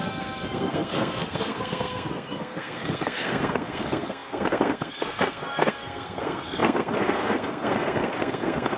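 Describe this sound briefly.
Electric motor and propeller of a 59-inch electric RC biplane in flight.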